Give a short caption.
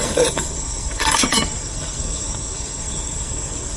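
Light knife-and-cutting-board knocks and scrapes as a crusty ciabatta sandwich is cut and handled, coming in scattered clusters. Behind them is a steady high chirr of insects.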